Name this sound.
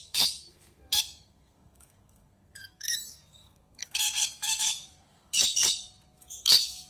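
parrot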